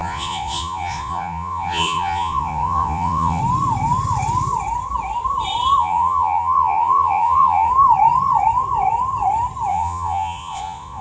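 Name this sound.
siren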